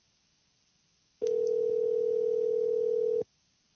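Telephone ringback tone on an outgoing call: one steady two-second ring tone, starting about one and a half seconds in and cutting off sharply. This is the line ringing at the called end before anyone picks up, heard over faint line hiss.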